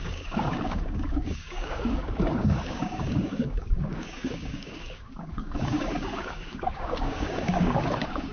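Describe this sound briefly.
Water lapping and splashing against a small fishing boat's hull, with wind on the microphone.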